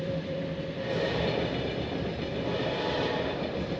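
Running noise of a Watania sleeper train heard from inside a carriage: a steady rumble and hiss of the moving train, with the hiss swelling slightly about a second in.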